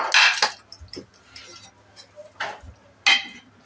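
A metal ladle clinking and scraping against the inside of a pressure cooker as the curry is stirred: a few sharp, separate clinks, the loudest just after the start and another about three seconds in.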